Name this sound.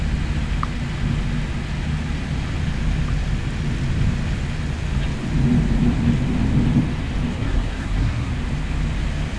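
air conditioner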